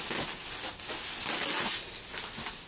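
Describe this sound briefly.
Bubble wrap and plastic packaging crinkling and rustling as hands pull it apart and cut it open with a box cutter, in irregular bursts with many sharp crackles.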